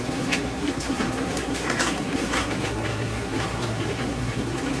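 Eating sounds from fried chicken being pulled apart by hand and chewed: scattered short crackles and mouth clicks. A steady faint hum runs underneath.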